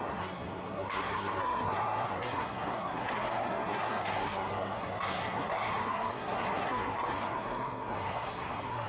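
Ice hockey play: skates scraping and carving the ice over a steady low hum, with sharp knocks of sticks and puck every few seconds.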